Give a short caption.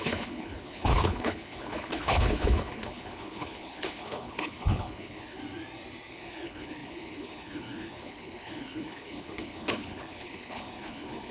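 Hands handling a WPL B36 Ural 1/16-scale RC truck: scattered light plastic clicks and taps from its small hinged cab doors being swung open and shut.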